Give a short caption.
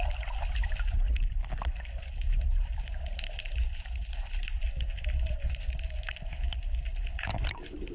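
Underwater sound at a rocky reef: a dense crackle of fine clicks over a low rumble of moving water.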